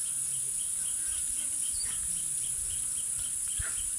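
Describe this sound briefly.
Outdoor woodland ambience.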